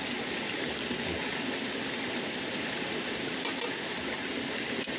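Open wood fire with a pot boiling on it: a steady low hiss, broken by two sharp cracks close together about three and a half seconds in and a single crack near the end.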